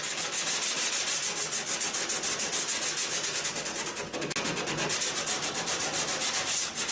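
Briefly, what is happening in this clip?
Hand sanding with a sanding sponge on the epoxy-coated cedar strips of a kayak's cockpit coaming.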